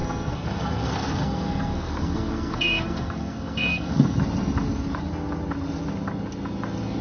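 Doosan excavator's diesel engine running under load as it swings and dumps a bucket of sand and soil into a tipper truck. Two short high beeps about a second apart come near the middle, followed by a heavy thud as the load drops into the truck bed.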